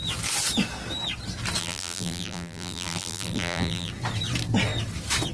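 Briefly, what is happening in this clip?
Coconut husk being torn off by bare hands: irregular sharp rips and cracks as tough fibrous strips are pried and pulled from the nut, the husk clinging hard where its fibres hold.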